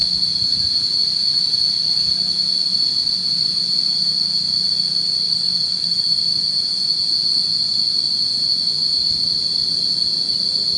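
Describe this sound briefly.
Insects buzzing: one continuous high-pitched drone that holds steady throughout.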